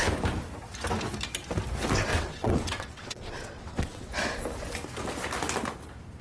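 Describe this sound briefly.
Things being handled in a small room.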